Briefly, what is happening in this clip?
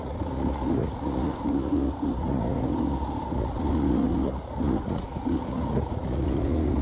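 KTM two-stroke enduro motorcycle engine revving up and down as the rider works the throttle over rough trail.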